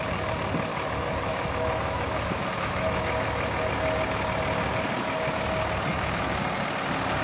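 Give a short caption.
Ford FT900 truck's 8.3-litre six-cylinder Ford FD-1460 diesel running steadily.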